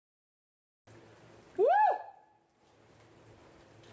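A man's loud celebratory "woo!" whoop about two seconds in, its pitch rising and then falling within half a second. It comes after about a second of dead silence, over faint steady background hiss.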